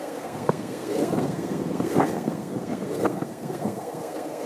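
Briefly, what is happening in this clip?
Skateboard wheels rolling along a wet street: a steady rumble broken by occasional sharp knocks.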